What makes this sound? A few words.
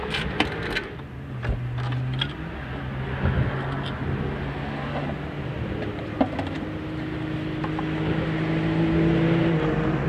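hand tools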